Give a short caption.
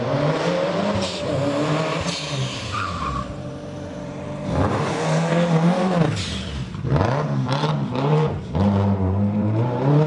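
Historic rally cars driving one after another through a tight corner, engines revving up and dropping back over and over as they brake and accelerate past.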